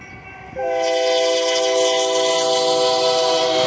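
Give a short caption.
Locomotive air horn at a grade crossing.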